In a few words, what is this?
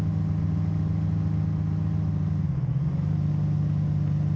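drone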